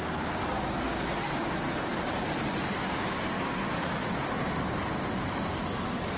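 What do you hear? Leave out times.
Tatra T2 tram running along a city street amid road traffic.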